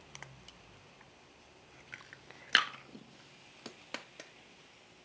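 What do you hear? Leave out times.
Eggs being cracked open over a plastic mixing bowl.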